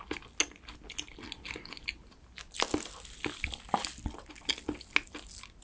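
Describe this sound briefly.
Close-miked eating sounds: chewing of soft cream cake, and a spoon clicking and scraping in a plastic cake box. Many small clicks and smacks.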